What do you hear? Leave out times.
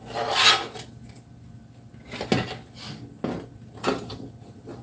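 Craft wire being poked through the punched holes of a sign and twisted by hand: a string of short scrapes, rubs and light clicks of wire against the sign.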